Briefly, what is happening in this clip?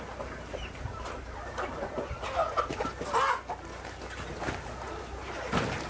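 A large flock of desi chickens, hens and roosters, clucking continuously with many overlapping calls.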